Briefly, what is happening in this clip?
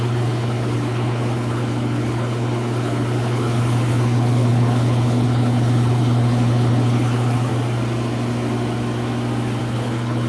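Penn Zephyr ceiling exhaust fan running with a steady low buzz over the rush of its airflow; the buzz is the fan's buzzy condition.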